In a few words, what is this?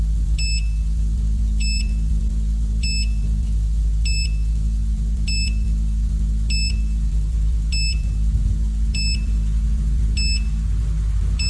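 scanner beeper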